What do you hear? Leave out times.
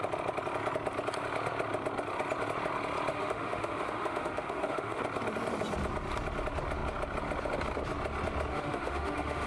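Two-stroke KTM TPI enduro dirt bike engine running close up while riding a rough trail, the revs rising and falling with the throttle.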